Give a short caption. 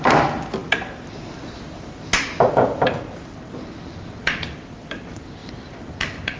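A metal fork pressed and drawn through stiff dough in a glass baking dish, its tines clicking and scraping against the glass at irregular moments.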